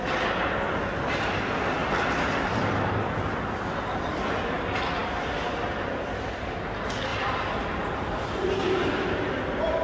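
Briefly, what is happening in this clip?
Ice hockey play on a rink: many sharp cracks and thuds of sticks and the puck striking the ice and boards.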